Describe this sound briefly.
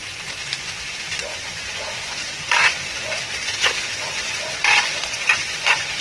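Chicken and rice sizzling steadily in a round grill pan on a portable gas stove.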